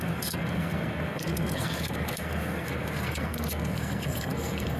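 Light metallic clinks and scraping, with paper-towel rustling, as a steel brake caliper slide pin is handled and wiped clean, over a steady low hum.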